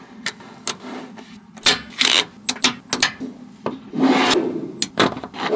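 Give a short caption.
Small neodymium magnet balls clicking sharply as they snap onto one another, many clicks in quick irregular runs, with stretches of soft rubbing and rattling as rows of balls are pressed and slid into place.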